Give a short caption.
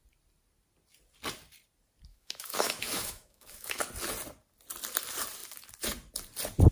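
Hands squishing and kneading a large mass of slime packed with foam beads: crunching, crinkling and sharp pops as the slime folds and is pulled apart.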